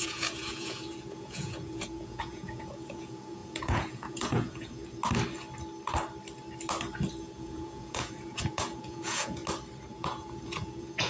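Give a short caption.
Eating sounds: a fork tapping and scraping in a plastic food container, in irregular sharp clicks.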